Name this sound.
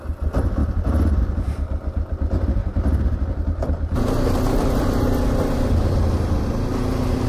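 motorcycle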